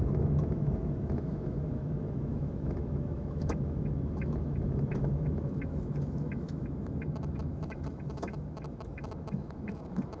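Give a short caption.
Car driving, heard from inside the cabin.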